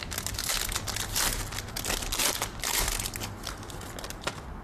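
Foil trading-card pack being torn open and crinkled by hand: a dense run of crackles and rips, loudest about two and a half seconds in, that stops near the end.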